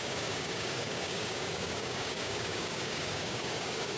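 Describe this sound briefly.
Stuibenfall waterfall roaring.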